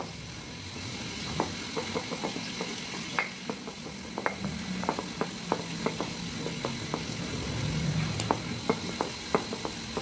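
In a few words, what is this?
mortar and pestle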